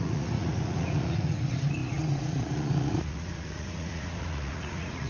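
Steady low hum of a road vehicle's engine. About two and a half seconds in it gives way to a lower, duller rumble.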